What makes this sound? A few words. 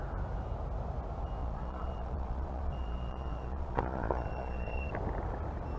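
RC plane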